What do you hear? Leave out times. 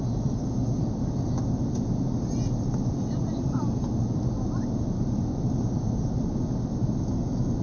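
Steady jet airliner cabin noise in flight: a constant low rumble of engines and airflow heard inside the cabin during the descent.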